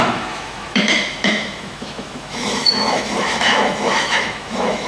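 A sharp click and two light knocks as the plane blade is placed on a 4000-grit waterstone. About two and a half seconds in, the steel starts rubbing back and forth on the wet stone in steady honing strokes, about two a second, polishing the slightly cambered edge.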